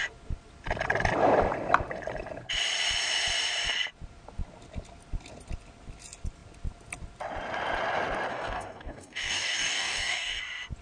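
Scuba diver breathing through a regulator in a full-face mask, heard from inside the mask: two breaths, each a lower rush of air followed by a higher, banded hiss. Faint small clicks run throughout.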